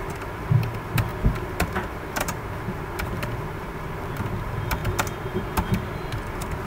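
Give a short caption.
Typing on a computer keyboard: irregular keystrokes.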